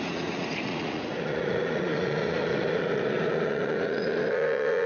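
Remote-controlled model trucks running, a steady mechanical hum that grows louder and takes on a steady humming tone about one and a half seconds in, over the background noise of an exhibition hall.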